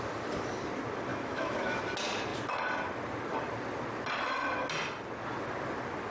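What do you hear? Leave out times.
Parts and tools being handled and set down on a workbench.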